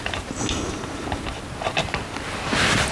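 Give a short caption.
Hand tools and metal carburetor parts being handled on a workbench.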